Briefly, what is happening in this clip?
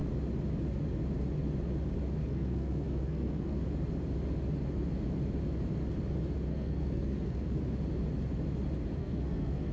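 Cabin noise inside an Airbus A319-100 airliner: a steady low rumble with no change in level.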